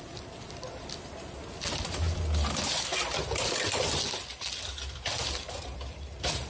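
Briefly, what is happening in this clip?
Shopping cart wheels rolling on a hard floor.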